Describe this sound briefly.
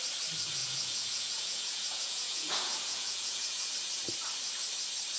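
A chorus of cicadas buzzing steadily and high-pitched.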